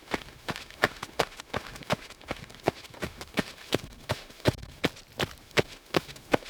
Sound effects > Human sounds and actions
A person running on gravel with birds chirping in the background.
birds, nature, park, run, running